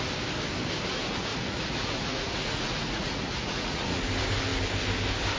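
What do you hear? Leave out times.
Ship's engine-room machinery running, a loud, steady noise.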